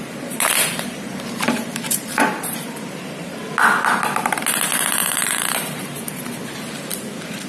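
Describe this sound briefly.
Orange plastic table tennis balls dropped and bouncing on a hard floor, about six separate drops. Each is a run of sharp clicks that come quicker and quicker as the ball settles.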